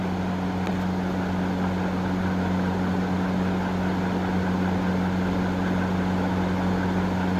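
A steady low hum with an even hiss beneath it, and a single faint click about half a second in.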